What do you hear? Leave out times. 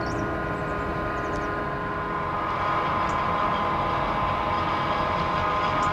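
Claas forage harvester and tractor working in a maize field.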